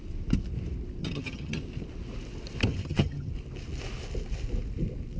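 Steady low rumble of wind and water around a small fishing boat, with a few sharp knocks as a walleye is handled onto a plastic bump board; the loudest two come close together about two and a half seconds in.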